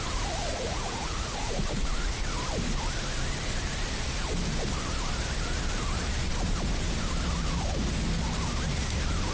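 Nearly quiet room with faint, soft handling noises as seed beads are strung onto fishing line with a beading needle.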